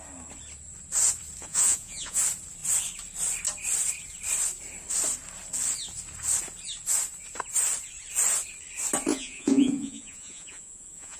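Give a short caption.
Broom sweeping a dry dirt floor.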